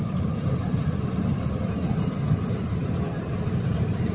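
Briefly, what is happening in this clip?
Combine harvester running steadily as it cuts wheat, its engine and machinery making a heavy continuous drone.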